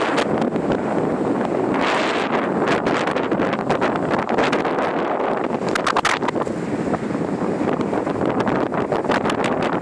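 Wind buffeting the microphone hard and steadily, with many short crackles and knocks through it.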